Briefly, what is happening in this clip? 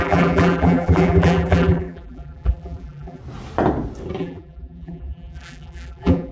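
Vinyl plank flooring being tapped into place to lock the joints.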